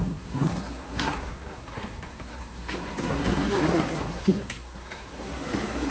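Vertical sliding chalkboard panels being moved on their tracks: a few knocks, then a long rumbling slide loudest about three and a half seconds in.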